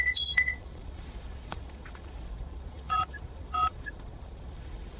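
Motorola mobile phone sounding: the tail of a quick run of high chirping alert beeps for an incoming text message in the first second, then two short keypad beeps, about three and four seconds in, as the message is opened.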